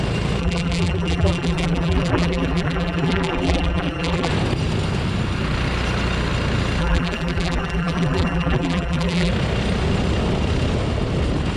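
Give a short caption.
Rental go-kart engine running at racing speed, its note shifting a few times, under a steady rushing noise.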